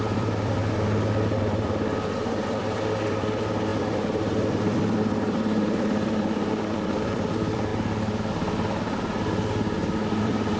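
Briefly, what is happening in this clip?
Aerospatiale AS332L1 Super Puma twin-turbine helicopter hovering close by: a steady, loud rotor thrum with a constant turbine whine over it.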